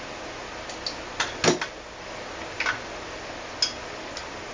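Scattered clicks and light knocks of chainsaw parts and small tools being handled during reassembly, the loudest about one and a half seconds in, over a steady low hiss.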